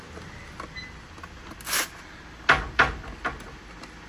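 Hand tools being handled and set into a moulded plastic tool-kit case: a few sharp clacks and knocks, starting about one and a half seconds in and bunched over the next second and a half.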